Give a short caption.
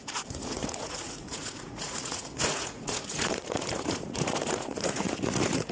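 Irregular rustling, crinkling and scraping with scattered light knocks, as someone cleans a small tiled bathroom close to the microphone, in a slight echo from the tiles.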